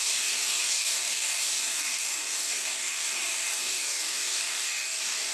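Hand blender with a chopper attachment running at a steady speed, chopping toasted hazelnuts; an even, high whirr without a break.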